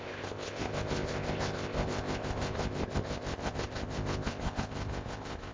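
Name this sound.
helicopter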